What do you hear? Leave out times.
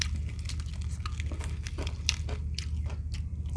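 Close-miked eating: a person biting and chewing crunchy food, starting with a pickle slice, in irregular crunches and wet mouth clicks. A steady low hum runs underneath.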